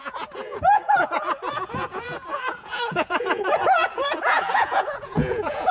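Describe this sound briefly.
People laughing and chuckling, with bits of indistinct talk.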